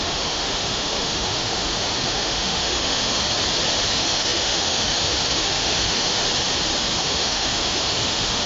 Vrångö, poplars whistling
Not more than wind in the leaves of this quiet islands poplar trees. Passively induced silence.